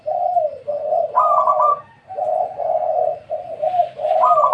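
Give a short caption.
Spotted doves cooing in near-continuous, repeated coo phrases, with a few short higher chirps from another bird.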